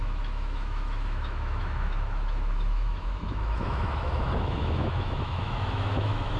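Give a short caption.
School bus MaxxForce DT diesel inline-six heard from the driver's seat: idling.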